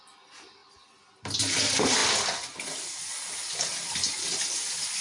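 Kitchen tap turned on about one and a half seconds in, water running steadily into the sink, with one knock just after it starts.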